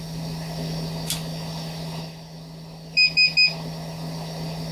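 YCS R1 Pro hot air rework station beeping three times in quick succession, over the steady hum and hiss of its hot air gun blowing. A single sharp click comes about half a second in.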